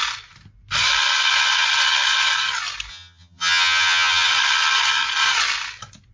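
Cordless electric screwdriver whirring in repeated runs of about two seconds, with short pauses between them and the pitch dropping as each run winds down, as it backs screws out of a laptop case.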